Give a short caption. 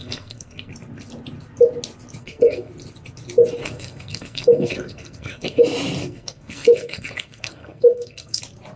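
Wet squishing of hands massaging a foaming gel cleanser over the face.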